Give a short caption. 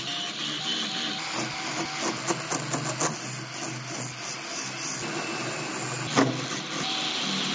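Wood lathe spinning a wooden wheel blank while a turning chisel cuts into it: a steady motor hum under the rough, scraping hiss of the cut, broken by frequent crackles as shavings fly off.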